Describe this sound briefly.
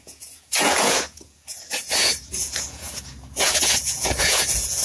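Close handling noises of a small plastic servo case being turned in the fingers: irregular rustling and rubbing, with a few short, sharp scrapes.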